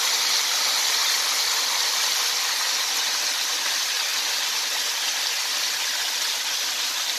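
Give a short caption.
Flour-dredged chicken pieces deep-frying in a pot of hot oil: a steady sizzling, bubbling hiss.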